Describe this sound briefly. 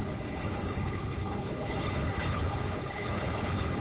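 Melbourne Metro suburban electric train passing at speed close by, loud and steady.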